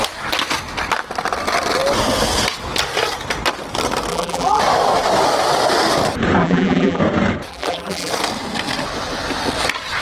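Skateboard wheels rolling on concrete, with many sharp clacks from the board popping and landing.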